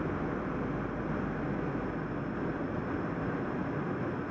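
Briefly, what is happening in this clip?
Steady cabin noise of an Airbus A320 at cruise.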